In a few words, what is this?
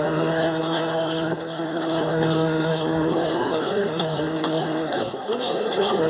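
engine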